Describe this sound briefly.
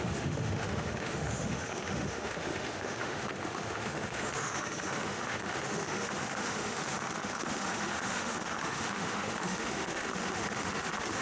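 Wheels of a dog-drawn rig rolling over a gravel trail: a steady crunching crackle of gravel with many small clicks.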